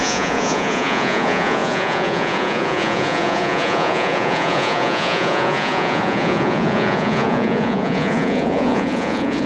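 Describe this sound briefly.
McDonnell Douglas F-15 Eagle's twin jet engines, a steady loud rush of jet noise as the fighter passes low overhead with its landing gear down.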